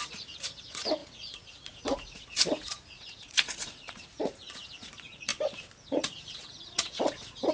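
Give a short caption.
A machete chopping and slicing into fresh bamboo shoots, trimming off the husks and base in quick, irregular strokes.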